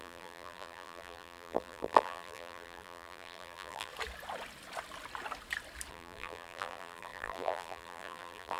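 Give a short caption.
Steady trickle of running water.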